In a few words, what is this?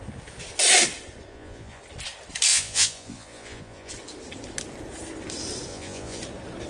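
masking tape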